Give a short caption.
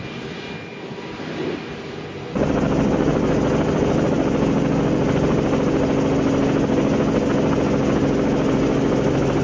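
Self-propelled forage harvester running as it chops maize and blows it into a trailer, a steady high whine over the engine.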